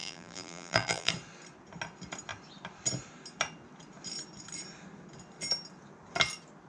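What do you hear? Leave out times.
Irregular light metallic clinks and taps, about a dozen, as a machined aluminium RF filter and loose screws are handled and lifted free of their unscrewed housing.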